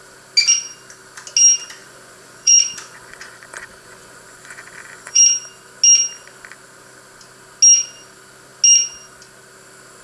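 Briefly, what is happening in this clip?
Electric hob's touch-control panel beeping: seven short, high beeps in irregular succession as its keys are pressed to set the cooking zone's power level and timer, over a faint steady hum.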